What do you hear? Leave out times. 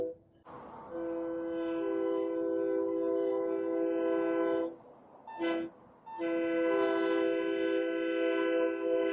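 Air horn of a Great Northern-painted EMD F7 diesel locomotive, heard from inside the cab.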